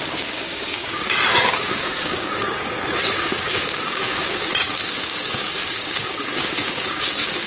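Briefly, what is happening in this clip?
Beef steak sizzling and crackling in a shallow iron pan over wood embers, with a blade scraping at the meat.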